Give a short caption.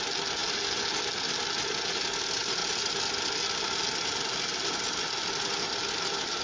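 Galvo laser cutting machine running as it cuts a pattern into card: a steady mechanical hum and hiss.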